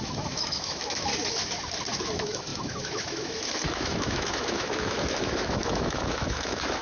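Domestic pigeons cooing and moving about. From about three and a half seconds in there is louder wing flapping as several take off and fly.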